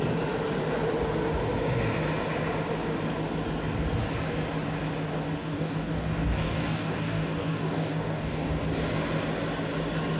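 Low, steady drone of a large oil/chemical tanker's engine as the ship passes, with a fine even pulse running through it.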